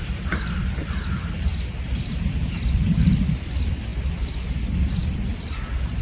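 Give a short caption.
Insects chirping in a field.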